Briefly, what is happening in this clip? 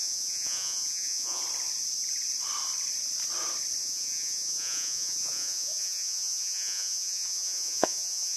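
Steady, high-pitched drone of forest insects throughout.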